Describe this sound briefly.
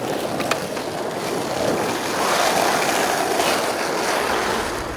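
Several skateboards rolling downhill on asphalt.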